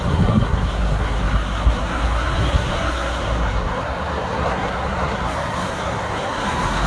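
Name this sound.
fire truck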